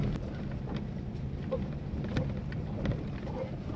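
Vehicle engine and drivetrain running at low speed on a rough dirt track, heard from inside the cab, with scattered clicks and knocks as the vehicle jolts over the ruts.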